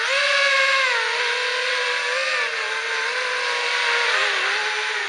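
Brushless motors and 5x4x3 three-blade props of a 5-inch FPV quadcopter (Sunnysky X2204S motors) whining in flight, picked up by its onboard camera. The pitch wavers up and down with throttle and sags a little near the end.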